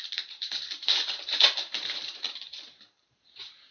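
Plastic wrapper of a trading card pack crinkling as it is opened by hand: a dense crackling that stops about three seconds in.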